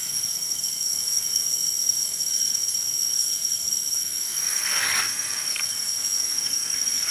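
Steady high-pitched chorus of insects, with two short hissing swells, one about halfway through and a fainter one a couple of seconds later.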